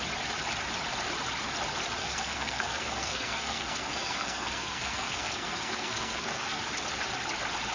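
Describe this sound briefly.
Small garden waterfall: water trickling and splashing steadily down over rocks.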